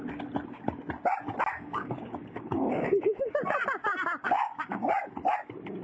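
Dog barking and yipping repeatedly while splashing about in a swimming pool.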